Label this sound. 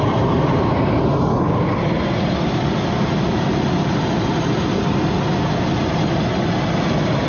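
gas torch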